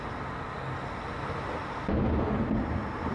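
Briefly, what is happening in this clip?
Distant aerial firework shells bursting.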